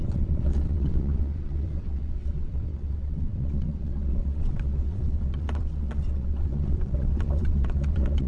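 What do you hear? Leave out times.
A Hyundai car driving over a rough dirt and rock track, heard from inside the cabin: a steady low rumble of engine and tyres.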